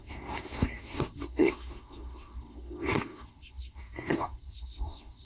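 A steady high-pitched insect drone, with several sharp clicks over it, the loudest about two and a half seconds in.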